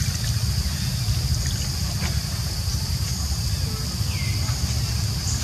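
Outdoor background noise: a steady high insect drone over a low rumble, with a few faint ticks and one short call about four seconds in.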